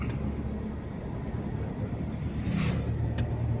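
Steady engine and road rumble heard from inside a moving van's passenger cabin.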